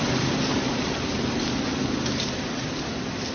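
Insect calling: a high, thin, rapidly pulsing trill that smooths into a steady buzz about halfway through, with a few short faint scratchy sounds.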